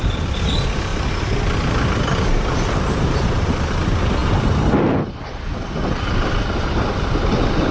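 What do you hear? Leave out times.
Riding noise from a Honda Activa scooter: wind rushing over the microphone and tyre and road noise, with the small engine running underneath.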